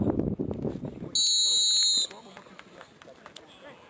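A referee's pea whistle blown once, about one and a half seconds in: a single loud, high, steady blast lasting just under a second, following shouting voices.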